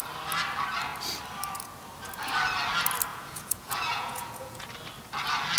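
Geese honking in a series of calls about a second apart, with a few sharp clicks near the end.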